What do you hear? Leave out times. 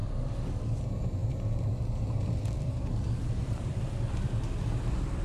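Car engine and tyre noise heard from inside the cabin while driving on a wet road, a steady low rumble.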